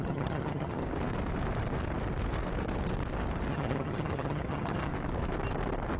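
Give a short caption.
Heavy wind rushing over the microphone on a moving motorcycle, a Bajaj Pulsar RS200, with its engine buried under the steady rush of air.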